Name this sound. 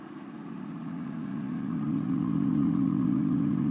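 car engine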